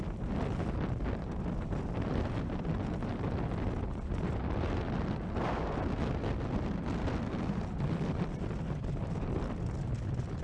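Wind rushing over the microphone of a camera carried by a moving cross-country skier: a loud, steady rumble of noise with no pauses.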